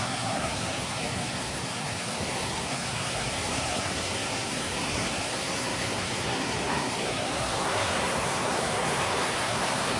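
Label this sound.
waterfall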